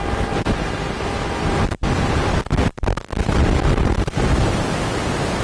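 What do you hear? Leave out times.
Loud hiss and buzz on the onboard audio feed of an Aurora 90GT micro FPV quadcopter in flight.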